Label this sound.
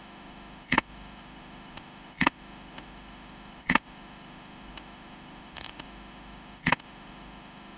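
computer mouse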